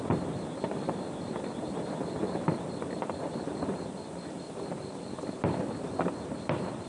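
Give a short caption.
Fireworks display: a steady crackle from burning set-piece fireworks.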